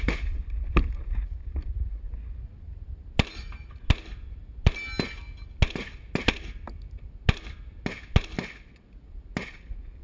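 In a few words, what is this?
pistol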